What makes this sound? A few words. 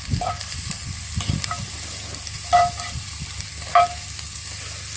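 frying food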